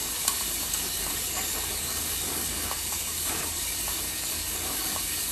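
Glassblower's bench torch burning with a steady sizzling hiss as a glass rod is heated in its flame, with a light tick about half a second in.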